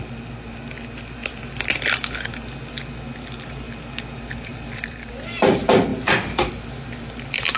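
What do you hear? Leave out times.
Eggs and leftover rice frying in a nonstick pan.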